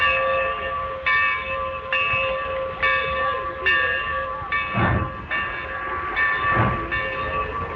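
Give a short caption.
A train passing.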